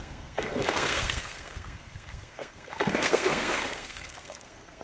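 Water splashing in two bursts, each about a second long and roughly two seconds apart, from a large hooked fish thrashing at the surface.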